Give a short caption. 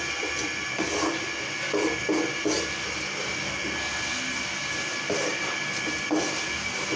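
Wooden spatula stirring sliced onions and green chillies in a wok of hot ghee.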